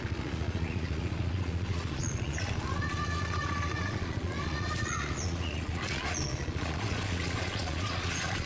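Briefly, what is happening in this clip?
Water sloshing and dripping as a cast net is gathered and hauled up out of a pond, with scattered bird calls. A steady low rumble runs underneath.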